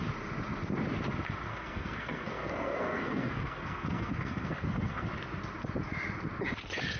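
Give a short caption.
Wind buffeting an outdoor microphone: an irregular low rumble that gusts up and down.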